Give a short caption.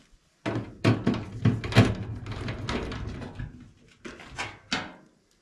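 Sheet-metal access panels of an Amana gas furnace being pulled off and handled: irregular thunks, clanks and rattles of thin steel, in clusters with short pauses between them.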